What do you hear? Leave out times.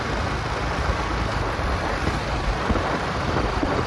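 Motorcycle on the move: wind buffeting the microphone over steady engine and road noise, with a few short knocks.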